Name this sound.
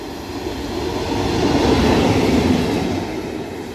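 electric locomotive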